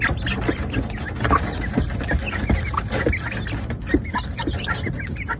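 Chickens pecking mixed grain from a bare hand: a quick, uneven run of small sharp pecks and taps, with occasional clucking.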